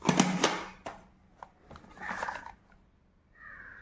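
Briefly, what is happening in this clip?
Plastic audio cassette cases being handled.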